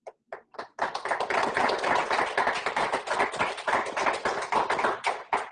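Hands clapping: a few separate claps, then a run of quick, dense clapping for about five seconds that cuts off suddenly near the end.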